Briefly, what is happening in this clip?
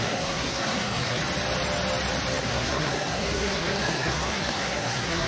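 Steady, even hissing background noise with no distinct events.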